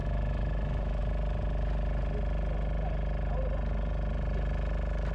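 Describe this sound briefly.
Fishing boat's engine running steadily, a loud, even drone with a fast, regular knock.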